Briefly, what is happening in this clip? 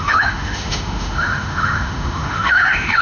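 A series of short, high animal calls that sweep sharply down in pitch, repeated in clusters.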